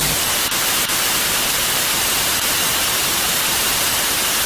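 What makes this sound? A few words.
static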